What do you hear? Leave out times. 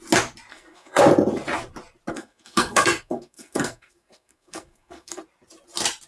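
Scattered clicks and knocks of hand work on an LED TV's sheet-metal back panel: a screwdriver being handled and put down, speaker cable plugs being pulled and the speakers lifted out.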